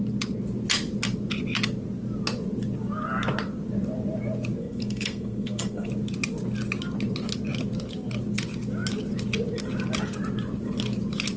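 Irregular small metallic clicks and taps of a screwdriver working inside an opened padlock as it is taken apart, the loudest about half a second in, over a steady low hum.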